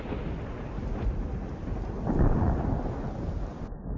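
Thunder rumbling over steady rain, the rumble swelling loudest a little past halfway.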